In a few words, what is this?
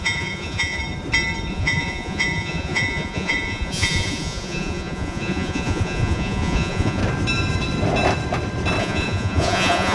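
train bell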